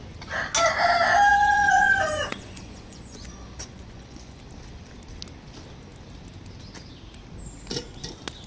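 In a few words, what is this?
rooster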